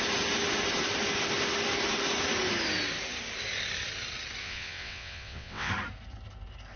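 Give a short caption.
Crankshaft polisher running an abrasive belt over the journals of a camshaft, a steady hiss with a motor whine.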